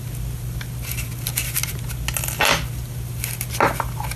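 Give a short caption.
Paper strips rustling and scraping against a foam spreading board while a butterfly's wings are set with pins and forceps, with small clicks of pins and metal forceps.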